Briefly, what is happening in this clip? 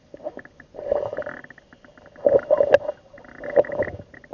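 Muffled underwater sound heard through an action camera's waterproof housing: irregular gurgling rushes of moving water, with a few sharp clicks scattered through.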